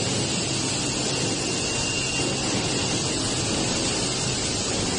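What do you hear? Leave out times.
Steady, loud machinery noise of a running PET bottle recycling line, a constant low hum under a dense hiss.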